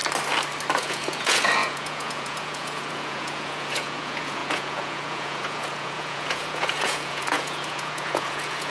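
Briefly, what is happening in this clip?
Irregular metallic clicks and clinks of a bicycle frame and its parts being handled as the saddle and seatpost are worked loose. The clinks come in a few quick clusters, over a faint steady low hum.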